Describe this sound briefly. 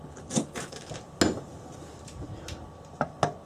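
Metal tool parts and a motorcycle alternator rotor clinking and knocking as they are handled and a steel rod is stood on a metal block: a scatter of sharp separate clanks.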